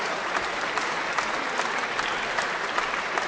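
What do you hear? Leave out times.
Live audience applauding steadily in a concert hall.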